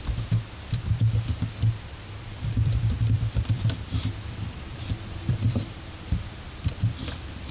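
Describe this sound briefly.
Typing on a computer keyboard: irregular runs of key presses with short pauses between them.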